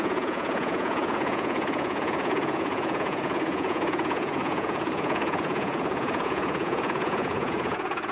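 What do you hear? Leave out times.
Sea King helicopter hovering close overhead: the dense, rapid chop of its main rotor mixed with engine whine.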